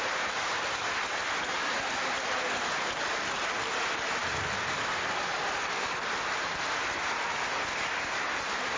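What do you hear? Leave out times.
Large concert audience applauding steadily.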